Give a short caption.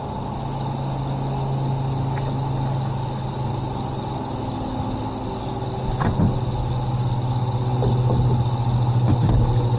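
Steady low engine-like hum whose pitch drifts slightly, under a thin steady high tone. A few sharp knocks come through it.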